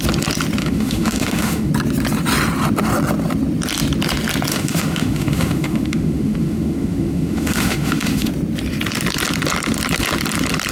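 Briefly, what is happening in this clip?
Clear plastic bag of small jigsaw puzzle pieces crinkling and rustling in the hands, the pieces shifting inside.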